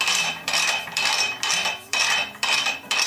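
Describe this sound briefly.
Hand-cranked tire bender rolling a length of steel channel iron into a curve: metal clanking and clinking from the gears and the bar, with a ringing note from the steel.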